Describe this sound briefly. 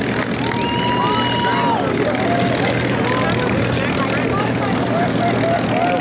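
P-51 Mustang racer Strega taxiing, its Rolls-Royce Merlin V-12 running at low power as a steady hum, with crowd voices and a few high whistles over it.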